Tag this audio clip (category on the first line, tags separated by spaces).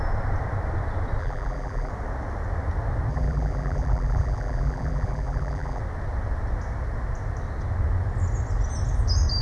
Soundscapes > Nature
meadow raspberry-pi nature field-recording phenological-recording alice-holt-forest natural-soundscape soundscape